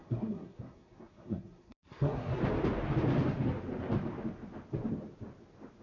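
Thunderstorm: thunder rumbling over rain, cutting out for a moment about two seconds in, then a louder long roll of thunder that slowly dies away.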